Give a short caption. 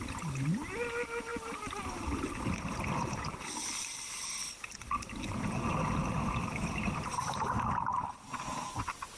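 Scuba diver breathing through a regulator underwater.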